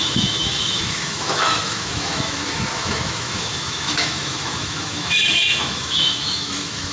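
Dried cow dung cakes being stacked by hand into a clay brazier, with a few light knocks and scrapes as they go in. A brief high-pitched toot sounds about five and a half seconds in.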